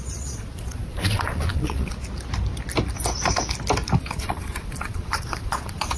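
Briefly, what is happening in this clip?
A cat eating from a bowl: faint, irregular chewing and licking clicks.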